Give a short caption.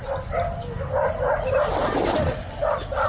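Animal calls.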